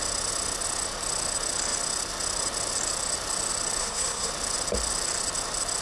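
Steady background hiss with faint high steady whine lines, broken about four and a half seconds in by a single short sharp knock.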